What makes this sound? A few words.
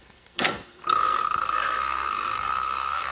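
soundtrack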